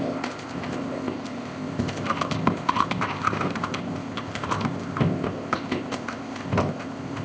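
Typing on a Havit HV-KB329 low-profile chocolate-key keyboard: a quick, irregular run of short key clicks that picks up about one and a half seconds in.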